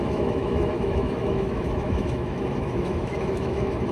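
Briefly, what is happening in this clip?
Low rumble of a commuter train and a freight train rolling on, with road cars passing close by.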